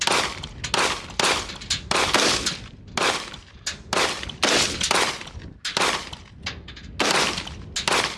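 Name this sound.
gunshot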